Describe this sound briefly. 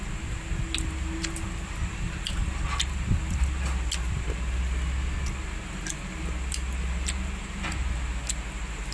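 Crunchy chewing on a large insect.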